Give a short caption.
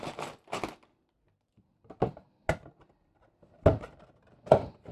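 Plastic bags of LEGO pieces crinkling and rustling as they are lifted out of the box and handled, in on-and-off spells with a few light clicks between them.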